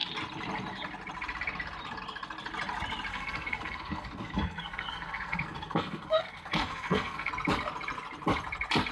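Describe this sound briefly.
Rail-converted tractor's diesel engine running steadily.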